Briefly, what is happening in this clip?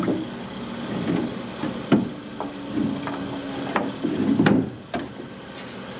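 A boat engine running steadily, with a series of sharp knocks and clunks as the damaged rudder and its fittings at the stern are handled.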